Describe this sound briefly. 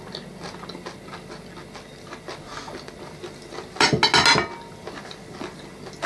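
Metal forks and a spoon clinking and scraping against plates and a bowl during a meal, with quiet chewing. The clinks are scattered.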